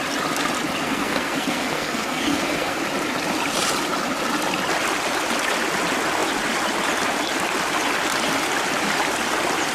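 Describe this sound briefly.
A shallow stream running steadily over rocks, with a few faint, scattered small clicks.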